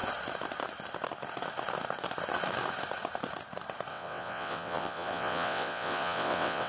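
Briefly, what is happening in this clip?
Consumer fireworks fountain (Boomer Fireworks Quicksilver) burning.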